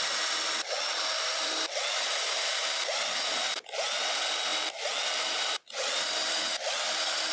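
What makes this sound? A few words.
drill press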